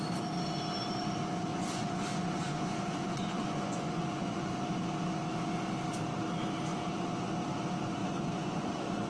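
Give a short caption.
TTC subway train on the Yonge line running along the track, heard from inside the car: a steady rumble of wheels on rail under a constant motor whine.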